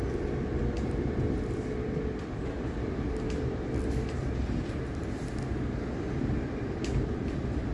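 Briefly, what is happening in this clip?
Siemens Nexas electric suburban train heard from inside the carriage while running at speed: a steady low rumble of wheels on the rails.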